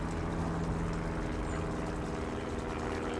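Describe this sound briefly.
Steady engine hum of nearby road traffic, a constant drone that holds one pitch throughout over a low rumble.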